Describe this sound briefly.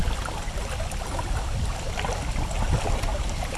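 Thunderstorm over a river.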